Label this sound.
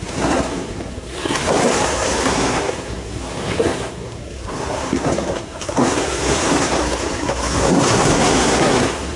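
sea waves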